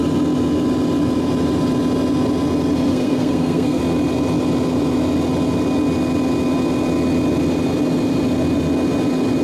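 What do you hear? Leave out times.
Yakovlev Yak-42D's rear-mounted Lotarev D-36 turbofans heard from inside the cabin during the climb: a steady rumble with a whine on top.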